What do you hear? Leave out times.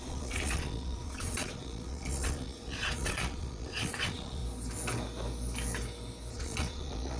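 A small 3D-printed claw-foot walking robot toy, driven by an N20 gear motor, walking on a wooden desk.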